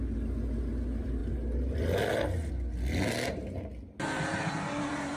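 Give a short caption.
Ford Mustang GT's 5.0 V8 rumbling as it drives off.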